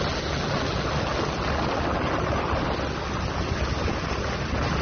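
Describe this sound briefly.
Motorcycle running at cruising speed on the open road, buried under heavy wind rushing over the handlebar-mounted microphone.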